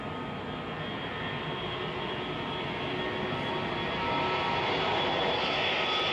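Airbus A319 jet engines at takeoff thrust during the takeoff roll: a steady roar with a high whine over it, growing louder as the airliner accelerates closer, loudest near the end.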